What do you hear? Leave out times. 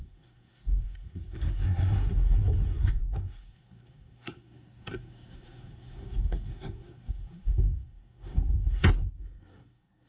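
Plastic handle and case of a Dewalt cordless chainsaw being worked together and pried over an edge with a screwdriver: scraping, clicks and knocks of hard plastic, with dull knocks on a wooden workbench.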